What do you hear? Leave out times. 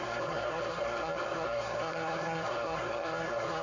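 The WITTS generator, a rotating electric generator machine, running steadily under a load of light bulbs: a constant hum and whine made of many steady tones.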